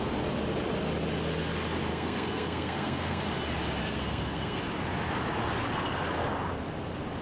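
A coach bus engine running as the bus pulls away and drives off, over steady road traffic noise. A rushing noise swells about four and a half seconds in and fades shortly before the end.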